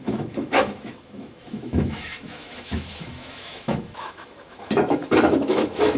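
Plywood centreplate pattern being handled against the wooden centreplate case, knocking and rubbing on the wood: scattered single knocks, then a quick cluster of clattering knocks about five seconds in.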